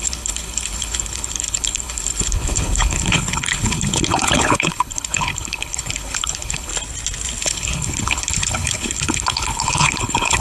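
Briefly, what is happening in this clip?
Underwater sound picked up by a diver's camera: muffled water noise that swells louder a few times.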